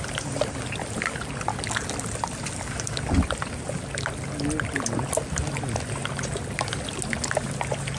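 Melting glacial ice floes popping and crackling in irregular, scattered clicks as locked-up air escapes from the ice. A low steady hum runs underneath, with one dull thump about three and a half seconds in.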